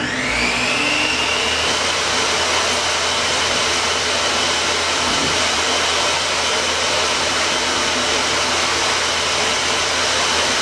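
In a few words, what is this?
table saw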